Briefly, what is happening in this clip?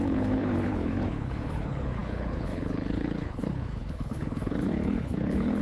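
Motocross bike engine running hard on a dirt track, heard from on the bike, its revs climbing and falling.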